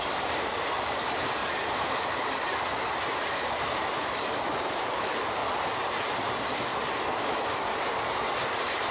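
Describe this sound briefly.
Superfast express train of LHB coaches behind a WAP-4 electric locomotive passing close at high speed: a loud, steady rush of wheels on rail with a rhythmic clickety-clack over the rail joints.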